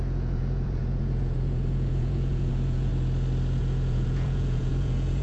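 An engine running steadily at constant speed: a deep, even hum with a noisy mechanical rumble over it.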